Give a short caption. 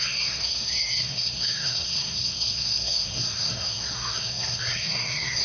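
A chorus of night crickets chirping in a high, steady, rapidly pulsing trill at two pitches.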